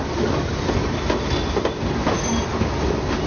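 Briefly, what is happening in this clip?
R42 subway cars running on elevated track, heard from the gap between cars: steady wheel and track noise with rattling clicks over the rails and occasional high wheel squeals.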